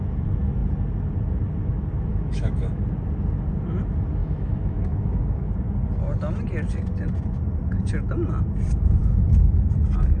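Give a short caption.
Steady low rumble of road and engine noise inside a moving car's cabin on a motorway.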